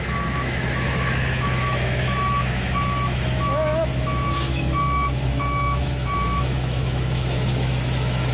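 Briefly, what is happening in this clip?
Heavy construction vehicle's diesel engine running under steady revs.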